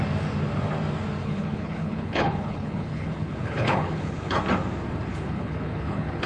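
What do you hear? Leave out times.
Diesel engine of an amphibious pontoon excavator running steadily as the machine tracks through mud.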